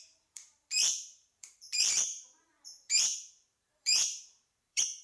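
Caged lovebird giving loud, shrill single calls, about one a second, six in all.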